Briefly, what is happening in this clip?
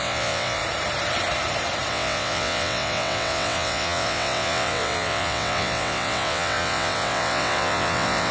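Pratt & Whitney PT6 turboprop engine of a Quest Kodiak spooling up during start.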